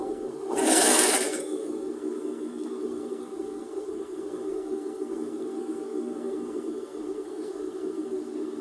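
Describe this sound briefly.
Industrial sewing machine's motor humming steadily while switched on.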